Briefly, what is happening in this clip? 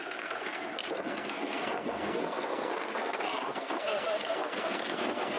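Outboard motor of a small fishing boat running, with wind buffeting the microphone and voices over it.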